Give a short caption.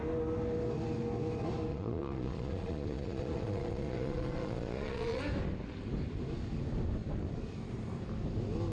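Suzuki GSX-R sportbike's inline-four engine running under the rider, holding a steady note.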